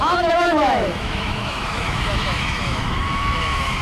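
A brief shout of falling pitch at the start, then a steady wash of outdoor noise on an airport apron during a team plane pull, with a faint steady high whine near the end.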